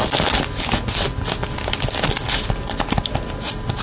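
A run of faint light clicks and rustles: a trading card and a clear plastic card stand being handled by gloved hands.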